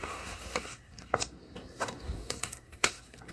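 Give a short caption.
Thin clear plastic binder pocket sleeves crinkling and rustling, with scattered small clicks, as photocards are slid into the pockets.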